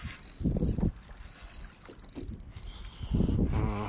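Water sloshing against a plastic sit-on-top kayak hull as it is backed up, in two heavier surges about a second in and near the end, with light clicking over the top.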